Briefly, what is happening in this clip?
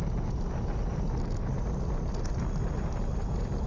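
Heavy wind buffeting on a bike-mounted camera's microphone during a fast bicycle descent: a steady, loud low rush, with a faint high whine drifting slowly down in pitch.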